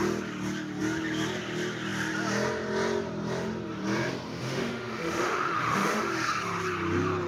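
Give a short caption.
A car's engine revving hard while its rear tyres spin and squeal, throwing up tyre smoke.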